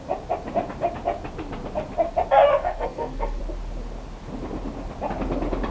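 Chickens clucking in a steady run of short notes, about four a second, with one louder squawk about two and a half seconds in.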